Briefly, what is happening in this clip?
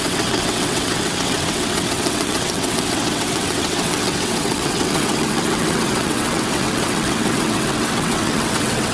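Rice mill hulling palay, running steadily: a loud, even engine-driven machine din.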